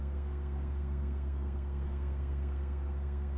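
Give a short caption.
Bobcat skid-steer loader's engine running steadily, its pitch sagging briefly a couple of times as it works.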